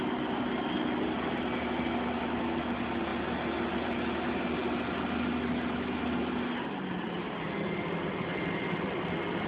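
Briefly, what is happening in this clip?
Crane engine running steadily while hoisting a rooftop air-conditioning unit.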